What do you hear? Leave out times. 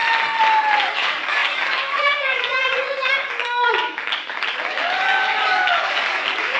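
Audience applauding, with steady dense clapping and a few long, high-pitched cheering shouts over it.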